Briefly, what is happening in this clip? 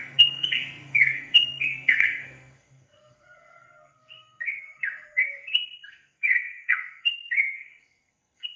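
Yellow-vented bulbul (trucukan) singing.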